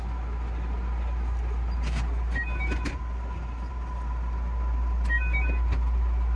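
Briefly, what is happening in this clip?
221 series electric train running, heard from the driver's cab: a steady low rumble and running noise with a faint steady tone, a few sharp clicks, and two brief clusters of short high beeps.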